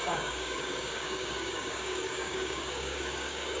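Hand-held hair dryer blowing steadily at an even level.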